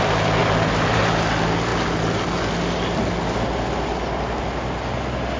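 Diesel engine of a loaded tractor-trailer truck running as it drives slowly away, its sound fading steadily.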